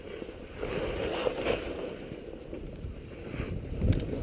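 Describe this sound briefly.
Skis scraping and hissing over packed snow through a series of turns, the noise rising and falling with each turn.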